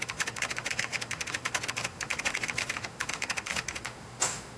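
Fast typing on a MacBook laptop keyboard: a quick, uneven run of key clicks that stops about three and a half seconds in, followed by one last keystroke.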